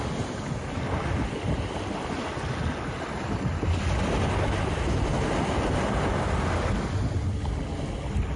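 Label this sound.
ocean waves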